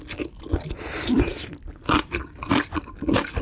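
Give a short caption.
Close-miked eating sounds: noodles and soup slurped and chewed, with wet mouth sounds, in irregular bursts.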